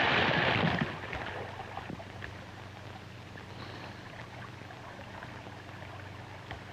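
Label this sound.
water splash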